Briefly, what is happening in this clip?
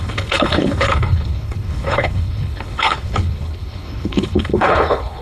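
A log being rolled and shifted with a peavey: scattered wooden knocks and metallic clinks.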